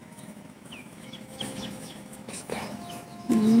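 Small birds chirping faintly and intermittently. Near the end, a person says 'okay', the loudest sound.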